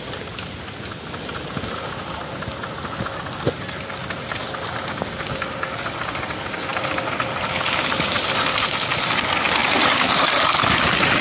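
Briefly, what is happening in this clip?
A bicycle approaching along a gravel road.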